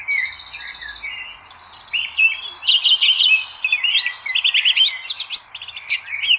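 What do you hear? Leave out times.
Small songbirds singing.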